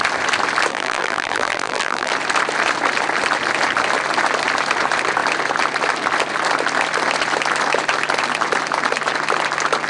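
Crowd applauding steadily, a dense mass of hand claps, with a faint steady low hum underneath.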